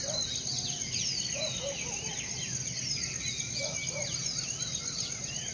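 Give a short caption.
Many birds chirping and calling in quick, overlapping short notes over a steady high-pitched insect drone.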